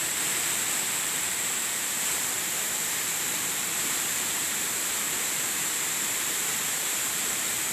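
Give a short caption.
Waterfall pouring onto rocks close by.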